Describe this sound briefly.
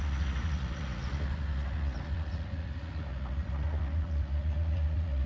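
An engine running steadily at constant speed, a deep drone with a fast flutter and a faint steady whine above it.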